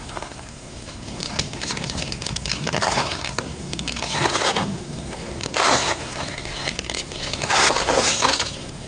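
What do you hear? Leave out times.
Gritty scraping and crunching of sandy soil and gravel being dug and sifted by hand.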